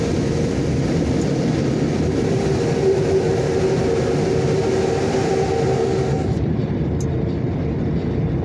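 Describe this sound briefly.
Steady road and engine noise of a vehicle cruising at highway speed, heard from inside the cab.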